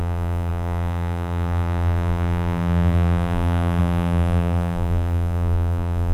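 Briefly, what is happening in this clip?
A road train's diesel engine running under way, heard from inside the cab: a steady low rumble with a faint whine that rises and falls a few times as the truck speeds up and slows.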